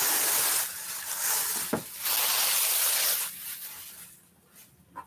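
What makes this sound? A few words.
plastic bag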